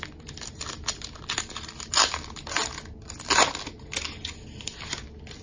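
Foil wrapper of a Topps Chrome Sapphire trading-card pack crinkling and tearing as it is opened by hand, an irregular crackle with two louder rips about two and three and a half seconds in.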